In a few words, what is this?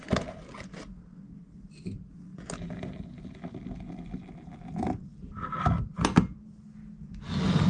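handling noise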